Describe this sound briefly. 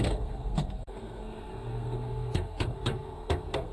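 Repair work on the underside of a stationary rally car.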